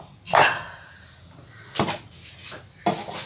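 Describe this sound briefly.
Irregular knocks and clinks of steel kitchenware and utensils being handled, about nine in all, some ringing briefly.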